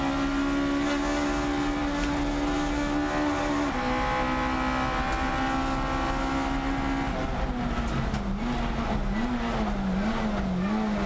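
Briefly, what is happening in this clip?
Citroën Saxo 1.6 hill-climb race car's four-cylinder engine heard from inside the cabin.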